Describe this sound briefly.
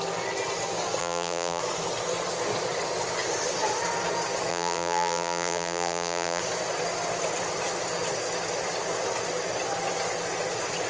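Steady water hiss of a running aquarium, the sound of its filtration moving water.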